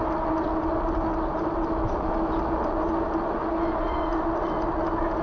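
Fat bike rolling steadily on a paved road: the wide knobby tyres give a continuous, even-pitched hum over rushing wind noise.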